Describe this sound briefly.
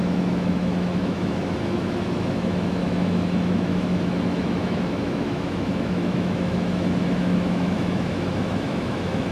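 ÖBB regional train of double-deck CityShuttle coaches and bicycle-transport wagons rolling past: a steady rumble of wheels on rail with a steady hum.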